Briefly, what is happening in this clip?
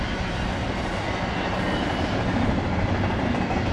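Double-stack intermodal well cars of a freight train rolling steadily past, steel wheels running on the rails.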